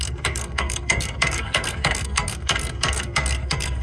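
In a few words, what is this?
ratchet wrench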